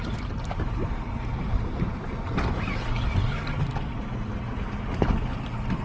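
Boat engines idling with a steady low rumble, wind on the microphone, and a few light clicks while a spinning reel is cranked against a hooked fish.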